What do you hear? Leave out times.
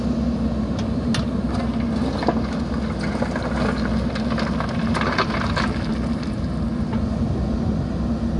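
JCB 3DX backhoe loader's diesel engine running steadily as the arm works. Now and then comes a short clatter of stone: the bucket scraping into the rock pile and dumping into the steel tractor trolley.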